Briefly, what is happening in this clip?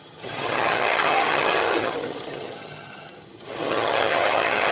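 A camera slider's 16 mm linear ball bearings rolling along copper tubing rails as the carriage is pushed back and forth: three passes, each a steady rolling noise that swells and fades, with short pauses where the direction changes.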